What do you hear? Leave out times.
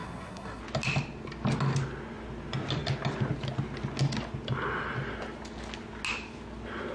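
Sharp clicks and knocks of a long-handled hex crimper being worked to crimp a copper ring terminal onto 8-gauge wire held in a vise, with handling of the tool and wire between the strokes.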